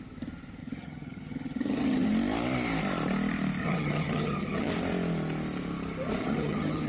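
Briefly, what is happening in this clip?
Trial motorcycle's single-cylinder engine working a rocky climb.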